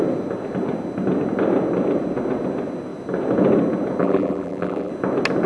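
Fireworks display heard from about 1.3 km away: a dense, continuous rumble and crackle of bursting shells that swells and ebbs, building again about three seconds in, with one sharp crack near the end.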